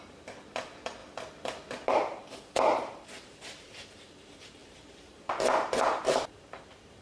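Chef's knife chopping on a plastic cutting board, mincing garlic and then cutting a red onion: a run of quick light taps, a couple of heavier cuts, and a cluster of strong chops about five and a half seconds in.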